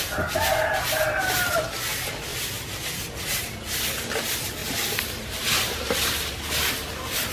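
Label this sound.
broom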